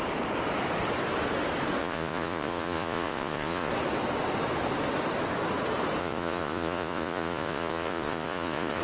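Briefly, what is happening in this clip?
Fast mountain river rushing through rapids over rocks: a steady, loud wash of turbulent whitewater.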